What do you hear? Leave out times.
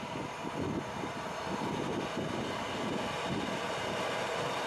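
Passenger coaches of an express train hauled by an EU44 Husarz (Siemens Taurus) electric locomotive running past at speed: a loud, steady rolling rush of wheels on rail with a fading whine.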